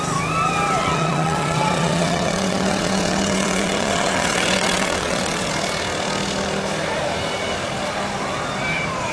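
Engines of parade cars and trucks rolling slowly past at close range, with a steady engine drone that eases off near the end. Voices are heard over it at the start and near the end.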